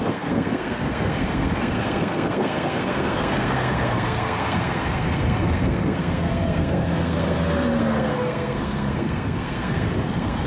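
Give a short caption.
Steady highway traffic noise as cars and semi trucks drive past, with tyre and engine sound and a few engine tones dropping in pitch as vehicles go by.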